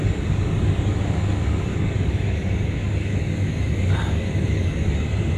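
Steady machinery drone of a running pump, an unbroken low hum with a noisy hiss above it.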